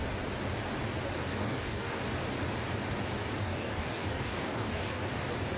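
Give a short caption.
Niagara Falls' American Falls: a steady, even rush of falling water pouring onto the rocks below.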